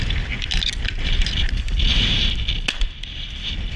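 Wind buffeting the microphone, with a crackling rustle and a couple of sharp clicks.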